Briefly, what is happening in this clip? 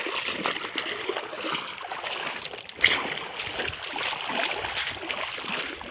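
Footsteps splashing through shallow water over a pebble riverbed, with the stream's steady rush of water around them.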